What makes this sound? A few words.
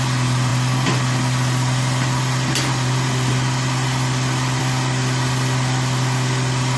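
excavator engine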